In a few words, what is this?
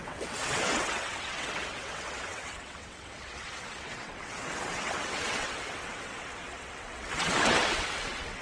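ocean waves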